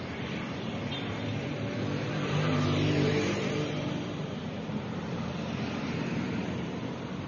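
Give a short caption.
Road traffic going past.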